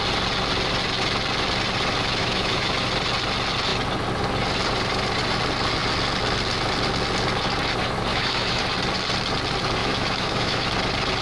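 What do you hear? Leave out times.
Motorised light-up toy ball dangling from a stretchy cord, its motor buzzing and rattling steadily. The sound thins out briefly a few times as the ball is handled.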